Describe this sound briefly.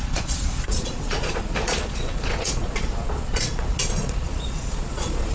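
Kitchen work: a run of sharp, irregular knocks, clicks and clinks of utensils and dishes over a steady low hum.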